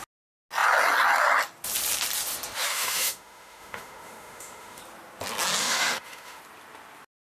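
Unboxing handling noises: the packaging rustles and scrapes in a few short bursts, then a zipper is pulled open on a hard-shell carry case in a quick run near the end.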